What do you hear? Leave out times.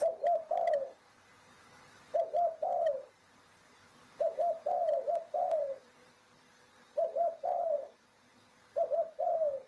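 Spotted dove cooing repeatedly in short phrases of two or three coos.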